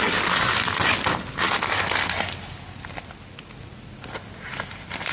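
Plastic courier mailer bag crinkling as it is handled for about three seconds, then near quiet with a short tap near the end.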